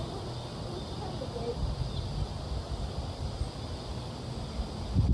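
Storm wind buffeting the microphone in a low, steady rumble, with a strong gust hitting it about five seconds in.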